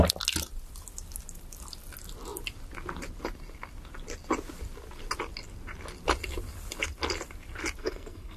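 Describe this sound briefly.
A person chewing a mouthful of crispy fried chicken close to a clip-on microphone. The chewing makes a quick, irregular run of wet crunches and clicks.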